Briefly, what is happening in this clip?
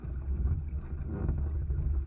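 Wind gusting on the microphone as a low, uneven rumble, over a steady wash of water along the hull of a Thistle sailing dinghy under sail.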